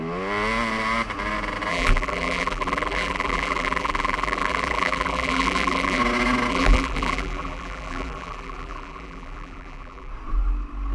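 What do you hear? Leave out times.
Dirt bike engine revving up and down as the rider works the throttle and gears on a trail.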